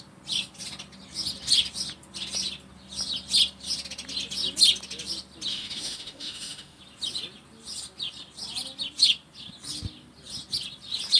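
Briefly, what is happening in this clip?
Small birds chirping and twittering in many short high calls.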